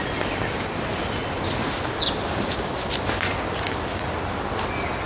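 Footsteps through the forest with one sharp snap about two-thirds of the way in, and a short falling bird chirp a little before it, over a steady hiss of wind.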